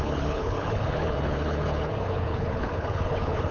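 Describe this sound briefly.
Motorcycle engine running steadily at low road speed under a steady rushing noise, heard from the rider's seat on a gravel dirt track.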